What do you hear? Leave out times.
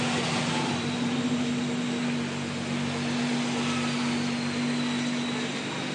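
Steady low machine hum, unchanging in pitch, with no revving.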